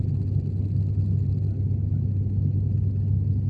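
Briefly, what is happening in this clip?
Steady drone of an airliner's engines and rushing air heard inside the passenger cabin in flight, a constant low hum.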